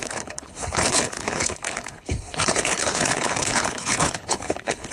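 Plastic food packaging and bags crinkling as hands rummage through a plastic basket of snacks, paper plates and wrapped food. The rustling is irregular, with a brief lull about two seconds in.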